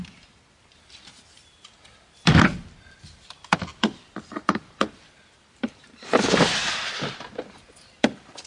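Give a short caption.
Gear being handled in the bed of a pickup camper, around a cooler.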